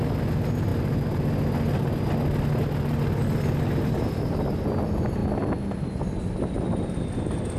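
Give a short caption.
British Rail Class 40 diesel locomotive's English Electric 16-cylinder turbocharged engine working under power as it pulls away, with a deep engine note beneath the turbocharger whistle.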